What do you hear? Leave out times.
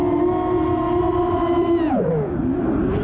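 Small FPV quadcopter's electric motors and propellers whining, the pitch following the throttle.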